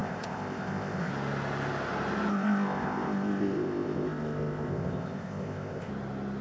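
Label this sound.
car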